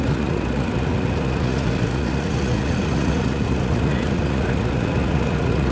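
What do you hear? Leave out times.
Steady low rumble and hiss of a 1974 broadcast audio feed with no one speaking, with a faint high steady tone and three light clicks spread through it.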